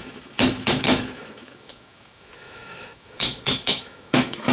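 A combination hammer tapping a steel pin punch to drive a tight pivot pin into a lathe collet closer body: three quick sharp taps about half a second in, three more past the three-second mark, then two near the end, each with a brief metallic ring.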